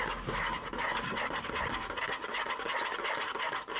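A metal fork stirring hot water into instant mashed potato powder in a plastic pot: a weird bubbly noise with quick, dense ticks and scrapes of the fork as the powder reconstitutes into mash.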